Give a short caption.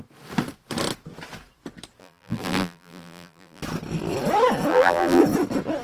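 Handling noises as the portable diesel heater and its battery box are set up and wired: scattered clicks, knocks and clothing rustle.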